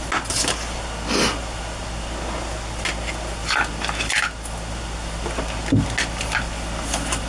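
Hand-stamping with rubber stamps and a clear acrylic stamp block, handled on the craft table, ink pads and paper. It makes a scattered string of sharp clicks and taps, a short rustle about a second in, and a duller thump about five and a half seconds in.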